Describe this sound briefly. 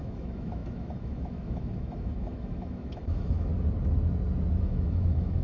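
Car driving through a multi-storey parking garage, heard from inside the cabin.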